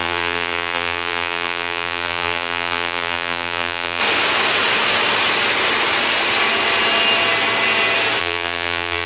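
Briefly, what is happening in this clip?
Angle grinder with a cut-off wheel cutting through the bottom of a steel table leg.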